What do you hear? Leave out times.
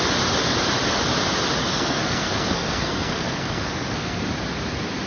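Nipli Falls, a broad, low seasonal waterfall, pouring over a wide rock ledge close by: a loud, steady rush of falling water.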